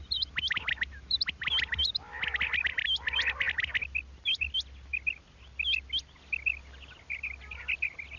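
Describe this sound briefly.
Male quail (batair) calling: quick, short chirping notes repeated over and over, at times crowding into dense runs. A steady low hum runs underneath.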